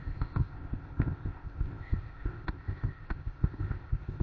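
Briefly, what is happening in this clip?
Bicycle rolling over a rough, wet lane, the handlebar-mounted camera rattling and knocking with each bump over a steady low rumble, with scattered sharp clicks.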